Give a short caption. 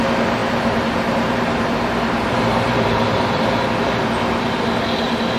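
Steady mechanical droning noise with a constant low hum, unchanging throughout.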